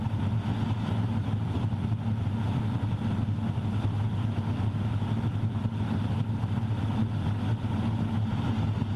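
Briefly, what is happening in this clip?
Garrett TPE331-6 turboprop engine and propeller of a Grumman Ag Cat, heard from inside the cockpit in flight: a loud, steady drone with a strong low resonant hum, the uncomfortable resonance this airplane produces.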